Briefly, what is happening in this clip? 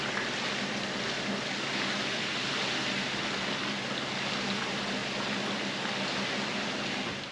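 Rug-washing equipment: a motor runs with a steady hum under a loud hiss of water spray.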